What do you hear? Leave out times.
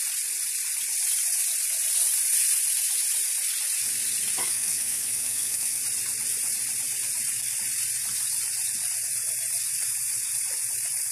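Crab curry sizzling steadily in a frying pan as a loud, even hiss.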